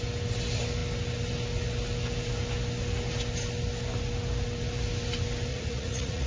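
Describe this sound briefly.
Steady low hum with an even hiss underneath, the background noise of a running appliance in a small room, with a few faint clicks from eating noodles with chopsticks.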